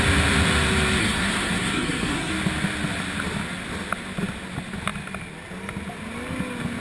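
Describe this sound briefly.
Yamaha snowmobile engine running while riding, its pitch rising and falling with the throttle.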